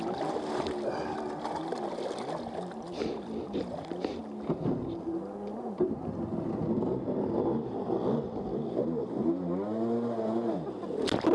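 Stand-up jet ski engine running, its pitch rising and falling as the throttle is worked, with one more rev up and down near the end. Then two loud splashes of water hit the camera as it dips under, and the sound goes dull and quiet.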